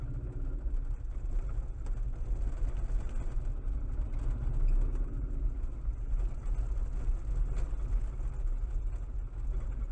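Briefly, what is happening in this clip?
Small utility vehicle's engine running with a steady low rumble, heard from inside its cab as it drives slowly.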